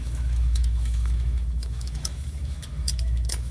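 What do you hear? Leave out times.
Keys jangling on a belt key ring as a kneeling worker moves, with scattered sharp clicks from the screen fabric's snap fasteners being popped onto the metal fast-fold frame, over a steady low rumble.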